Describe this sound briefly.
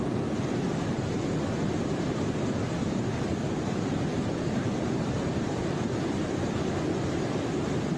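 Flooded river rushing past in a muddy torrent: a loud, steady rush of water that never lets up.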